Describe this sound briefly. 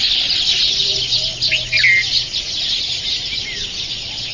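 A chorus of many birds chirping and twittering together, a dense layer of short high calls.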